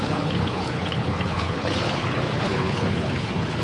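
Karaage deep-frying in a wok of hot oil: steady sizzling with scattered small pops, over a steady low rumble.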